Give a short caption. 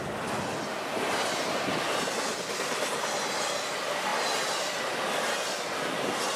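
Intermodal freight cars rolling past at speed close by: a steady rush of steel wheels on rail with a regular clickety-clack as the wheels cross rail joints.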